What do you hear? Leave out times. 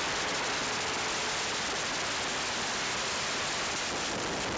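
Steady rush of wind and wet spray over an onboard superkart camera's microphone, loud and even.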